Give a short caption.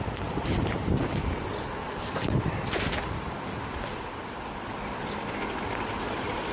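A city bus running at low speed across the depot yard, heard as a steady low rumble without a clear engine note.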